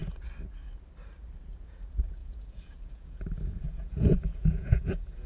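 A dog wading and splashing in shallow lake water, with a few louder splashes in the last two and a half seconds over a low rumble.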